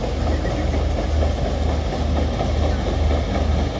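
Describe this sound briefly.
Paddle steamer passing at close range: a steady low engine rumble with churning from its paddle wheels.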